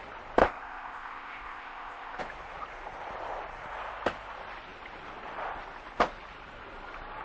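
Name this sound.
whip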